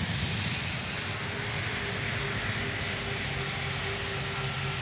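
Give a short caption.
Jet airliner engines on the runway during landing and roll-out, a steady rumble and roar.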